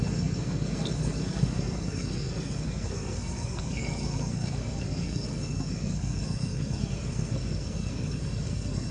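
Steady low rumble, like a distant engine or wind, with a faint high steady hum and a few short high chirps, one about half a second in and one about three and a half seconds in.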